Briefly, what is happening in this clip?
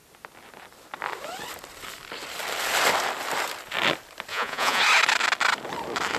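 Rustling and scraping of the hot tent's heavy canvas door flap being handled and pulled open.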